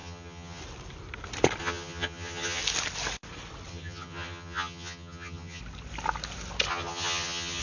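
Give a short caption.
Hands sloshing and splashing in shallow muddy water, groping through mud and wet grass stalks, with a few sharper splashes now and then.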